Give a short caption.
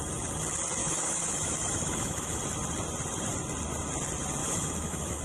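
Small drone's electric motors and propellers buzzing steadily while it hovers, heard close up from a camera mounted on the drone, with a bright hiss over the buzz.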